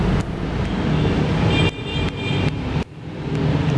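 Low, steady rumbling background noise with two abrupt drops in level, about two and three seconds in.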